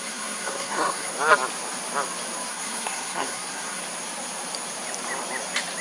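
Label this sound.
waterfowl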